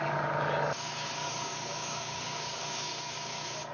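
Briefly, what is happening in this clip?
A steady spraying hiss over a low motor hum.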